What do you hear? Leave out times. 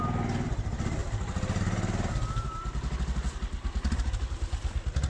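Motorcycle engine running as the bike is ridden, a fast, even low throb.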